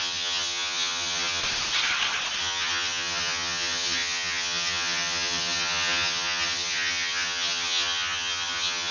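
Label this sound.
air tool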